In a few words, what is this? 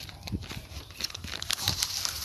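rustling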